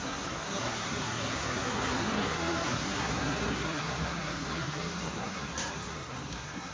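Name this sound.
traffic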